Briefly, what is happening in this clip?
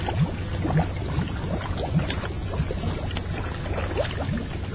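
Geothermal mud pots bubbling.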